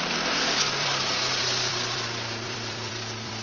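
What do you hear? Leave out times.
Inside the cabin of a BMW 318 iS rally car: the four-cylinder engine revs up and down through gear changes.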